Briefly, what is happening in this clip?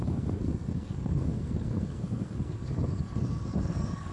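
Wind buffeting the microphone: a loud, gusty low rumble that rises and falls.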